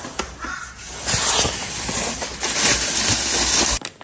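A crow cawing once, early on. From about a second in, a loud steady rustling noise comes in over it.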